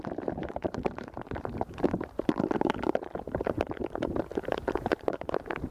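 Underwater pond sound picked up by a submerged camera: a dense, irregular crackle of small clicks and gurgles, with no steady tone.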